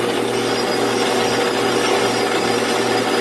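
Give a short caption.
Metal lathe running under power, taking a finishing pass on round bar stock at higher spindle speed and slow feed: a steady motor and drive hum with the light noise of the tool cutting.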